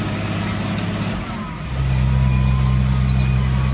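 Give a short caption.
Caterpillar 725 articulated dump truck's diesel engine running under way, heard from inside the cab.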